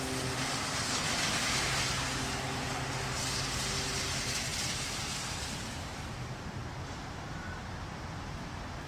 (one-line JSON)
{"description": "a 24 hour soundscape of this intersection, where gentrification is visible as well as audiable", "latitude": "53.55", "longitude": "9.96", "altitude": "17", "timezone": "Europe/Berlin"}